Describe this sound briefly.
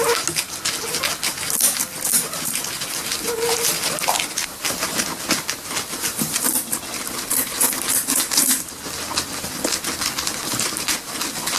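Several guinea pigs gnawing at the hard rind of a whole pumpkin: a scatter of sharp crunching bites all through.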